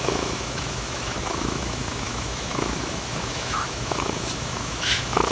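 Lynx point Siamese cat purring softly and steadily, with a few faint scuffs near the end.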